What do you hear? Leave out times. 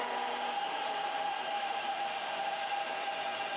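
Taipei MRT C321 electric train pulling into the station and braking to a stop.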